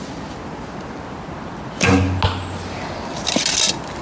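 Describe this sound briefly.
A traditional bow (Kaiser Eltz) shot.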